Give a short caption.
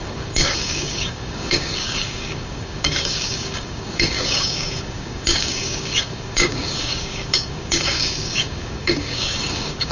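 Straight razor honed on a water-wetted natural stone under the weight of the blade only: a soft hiss of the edge gliding over the stone.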